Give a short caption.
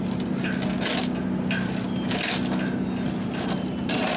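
Small boat engine running steadily at an even pitch, with scattered sharp knocks and a few short rushing noises over it.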